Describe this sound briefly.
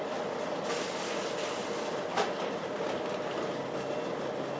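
Volvo B10BLE bus heard from inside the saloon: the engine's cooling fan gives a steady, vacuum-cleaner-like whine (the bus 'hoovering') over the running engine.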